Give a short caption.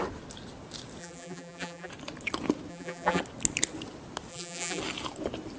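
Close-miked ASMR eating: a person biting and chewing novelty food, with irregular sharp clicks and crackles of bites and mouth sounds.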